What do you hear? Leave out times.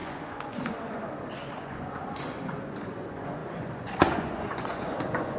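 Table tennis ball clicking off bats and table: a few scattered ball bounces.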